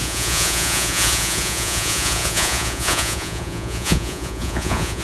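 Rustling and handling noise of bags and items being moved around, with a couple of short light knocks about four seconds in and near the end, over a steady low hum.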